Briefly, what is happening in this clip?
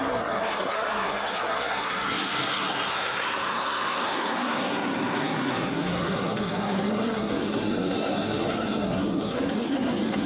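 HAL Tejas fighter's single GE F404 turbofan running loudly and steadily.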